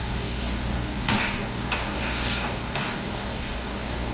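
A utensil clicking against a ceramic bowl as mashed sweet potato is stirred: four light taps about half a second apart, the first the loudest, over a low steady hum.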